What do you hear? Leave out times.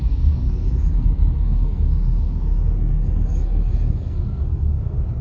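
Low, steady engine and road rumble heard inside the cabin of a Skoda Kodiaq SUV driving in city traffic.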